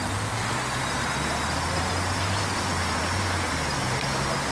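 A steady low engine-like hum that shifts in pitch a couple of times, with a faint high whine over it.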